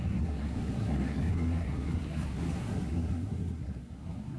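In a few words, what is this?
boat engine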